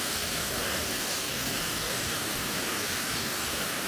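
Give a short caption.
A waterfall's water falling and splashing in a steady, even rush that does not change.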